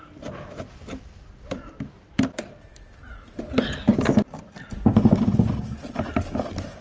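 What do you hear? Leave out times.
A screwdriver clicking and scraping against a rusted fan switch in its plastic housing.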